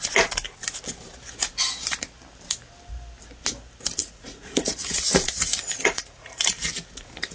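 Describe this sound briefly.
A square of colour paper being folded and creased by hand: irregular rustles, crinkles and sharp paper snaps.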